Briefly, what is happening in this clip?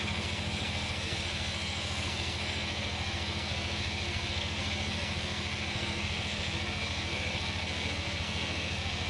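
Vertical band sawmill running steadily, its blade sawing lengthwise through a teak log.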